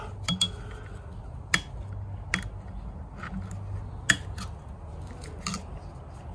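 Long-nose pliers clicking against a metal propeller hub and its twisted locking wire as the wire is pressed down against the lock nut: about half a dozen sharp metallic ticks at irregular intervals.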